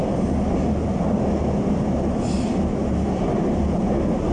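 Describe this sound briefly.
Steady running rumble of a Moscow Metro 81-775/776/777 train, heard from inside the carriage as it runs through a tunnel: wheels on rail and running gear, with no pauses.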